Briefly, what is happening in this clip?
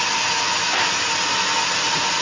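Band sawmill running with a steady hiss and a faint steady whine while a big log is set on its carriage.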